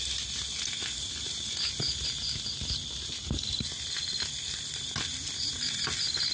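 Fish grilling over glowing charcoal embers: a faint sizzle with scattered small crackles and pops, one a little louder about three and a half seconds in. Crickets chirp faintly in the background.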